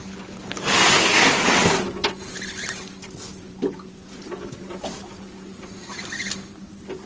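Choppy waves slapping and lapping against the side of a small boat, with scattered small knocks. About half a second in, a louder rush of noise lasts about a second, and a steady low hum runs underneath.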